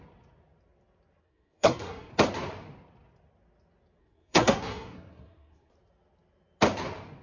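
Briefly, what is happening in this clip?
Semi-automatic pistol firing at an indoor range: about two dozen shots at an uneven pace, some single and some in quick pairs.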